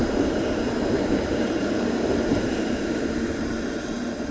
Soundscapes > Urban
Passing Tram 24
city, urban